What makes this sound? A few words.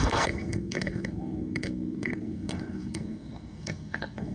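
handling noise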